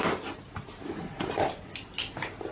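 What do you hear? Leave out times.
Cardboard box being opened and handled by hand: cardboard rubbing and scraping, with a few sharp knocks.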